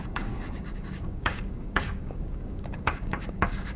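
Chalk writing on a chalkboard: faint, irregular short scratchy strokes and taps as an equation is written out.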